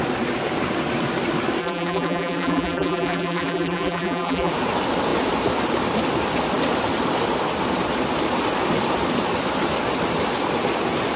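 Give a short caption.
Fast-flowing rocky stream rushing over stones: a steady rush of water whose tone shifts abruptly a few times.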